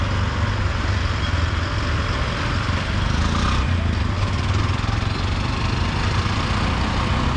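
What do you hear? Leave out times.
Motorcycle engine running steadily at low speed, with small engine traffic close around it.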